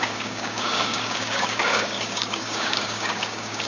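Light rain and trickling water: a faint, steady hiss with scattered small patters.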